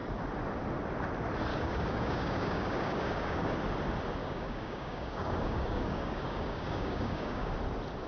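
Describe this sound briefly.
Surf breaking on a sandy beach: a steady wash of waves that swells and eases. Wind is rumbling on the microphone.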